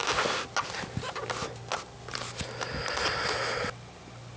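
Light clicks, scrapes and rustles of a shooter handling a rifle and settling in on a shooting bench before firing. The sounds stop abruptly about three and a half seconds in.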